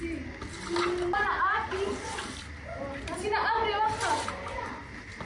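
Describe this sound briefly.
Water swishing and splashing on a wet tiled floor as it is scrubbed and squeegeed, with a hose running and a few brief voices.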